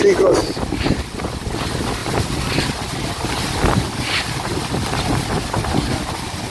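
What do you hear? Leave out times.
Wind buffeting the microphone over outdoor street ambience.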